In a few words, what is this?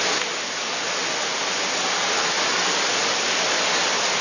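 running water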